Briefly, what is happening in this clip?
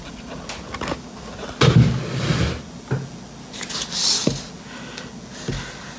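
Scattered knocks and brief rustles of plastic iced-coffee cups and a foil dessert tin being picked up, shown and set down on a table.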